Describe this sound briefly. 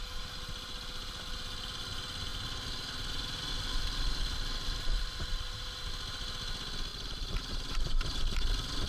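Bajaj Pulsar RS200's single-cylinder engine running at low speed over a rough stony track, under an uneven low rumble.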